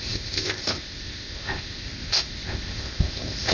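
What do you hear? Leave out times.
The paper pull-tab seal is torn from the bottom of an iPhone 15 Pro Max box.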